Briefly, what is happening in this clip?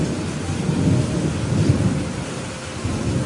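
Thunderstorm.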